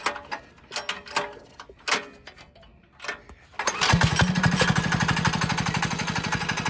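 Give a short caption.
Chinese 196cc single-cylinder diesel engine being started.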